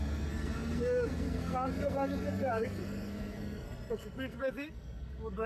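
A man's voice speaking in short phrases over a steady low rumble of road traffic, which fades about three and a half seconds in.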